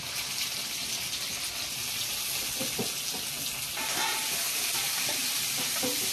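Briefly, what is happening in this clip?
Sliced onions sizzling in hot oil in an aluminium kadhai, with short scrapes of a steel spatula against the pan as they are stirred.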